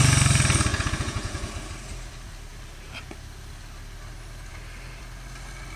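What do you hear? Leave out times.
Garden pulling tractor engine running at high revs.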